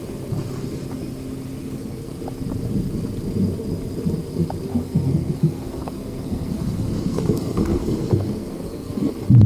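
Underwater camera sound: a low, irregular rumbling of moving water with a few faint ticks, and a louder thump just before the end.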